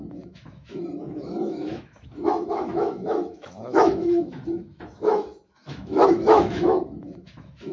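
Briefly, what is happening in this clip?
A caged guard dog barking over and over, in bouts of several barks with short pauses between them.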